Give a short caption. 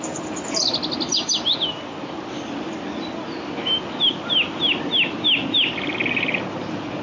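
A songbird singing.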